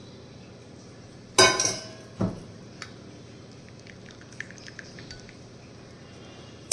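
Steel kitchenware clinking against glass while chai is strained into a glass mug: one loud ringing clink about one and a half seconds in and a duller knock right after, a few light ticks, then a rattle of several quick clinks near the end.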